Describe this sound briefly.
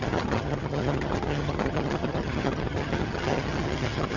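Loud, steady wind buffeting the microphone during a fast ride, with a vehicle's motor running underneath.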